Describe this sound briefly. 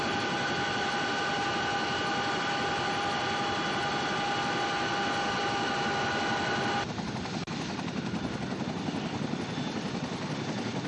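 Helicopter cabin noise in flight.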